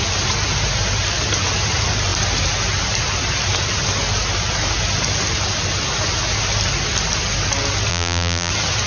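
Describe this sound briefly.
Steady, even outdoor background hiss with a few faint ticks; no monkey calls stand out.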